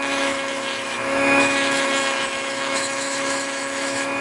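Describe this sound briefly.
Dremel rotary tool on its lowest speed, running with a steady whine while its sanding drum grinds lightly against a plastic puzzle piece, taking excess plastic weld off the face.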